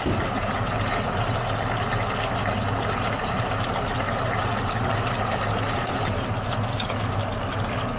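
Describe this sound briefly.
Pork, onion and kimchi cooking in a stainless steel pot with a steady sizzling, bubbling sound.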